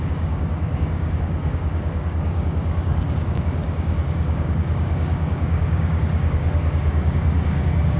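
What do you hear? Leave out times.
Diesel locomotive CP 2246 approaching at the head of a train, its engine's low rumble slowly growing louder.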